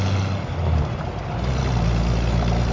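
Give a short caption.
Motor vehicle engine running as it drives.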